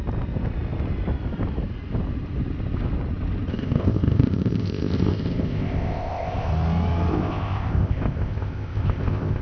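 Suzuki Burgman maxi-scooter on the move, with wind rumbling on the microphone and engine noise. The engine rises in pitch as it accelerates from about five to seven seconds in.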